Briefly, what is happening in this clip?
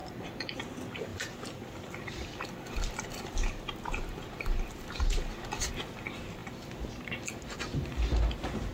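A person chewing and biting into sauced hot chicken wings close to the microphone.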